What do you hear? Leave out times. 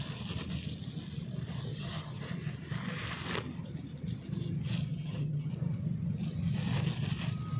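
Irregular rustling and scraping of close handling as a freshly caught snakehead is wrapped up in a bag.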